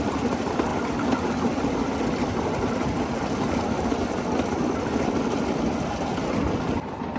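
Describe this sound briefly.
Bamboo train running along the railway, its small engine droning steadily together with the noise of the wheels on the rails.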